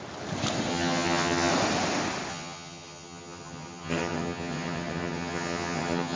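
Sea waves breaking and washing over a sandy shore, swelling to a peak about one and a half seconds in and then easing, with wind buffeting the microphone. A single short sharp click about four seconds in.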